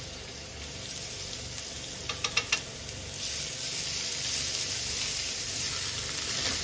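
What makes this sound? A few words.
water tap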